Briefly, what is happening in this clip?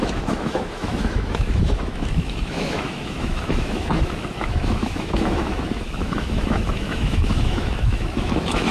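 Santa Cruz Nomad mountain bike riding down wet, rooty forest singletrack: tyres rolling over dirt and roots, with frequent knocks and rattles of the bike over bumps and wind rushing on the microphone.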